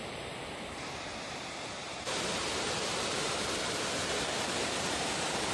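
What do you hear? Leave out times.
Fast mountain river rushing over rocks.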